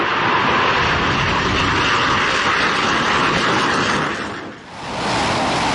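Steady rushing jet noise from a twin-engine F/A-18 Hornet flying low. Near four and a half seconds in it dips away briefly and returns as a steady, brighter hiss.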